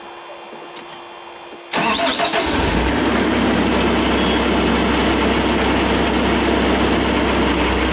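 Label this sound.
excavator engine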